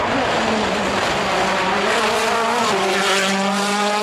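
Mini John Cooper Works WRC rally car's turbocharged four-cylinder engine running at high revs as it drives past, its engine note held fairly steady.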